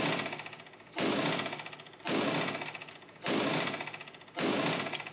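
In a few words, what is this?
pistol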